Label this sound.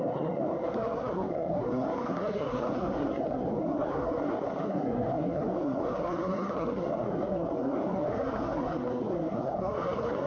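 skateboard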